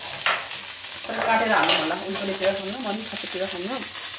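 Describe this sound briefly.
Food frying in hot oil in a pan, a steady sizzle, with a spoon stirring and now and then knocking against the pan.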